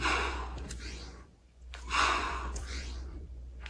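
A man's heavy breathing from exertion during explosive push-ups: two long, hard exhales, each about a second, with a short pause between.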